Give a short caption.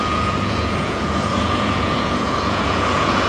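Agusta A109E Power twin-turbine helicopter running on the ground with its main rotor turning: a steady low hum under a high turbine whine.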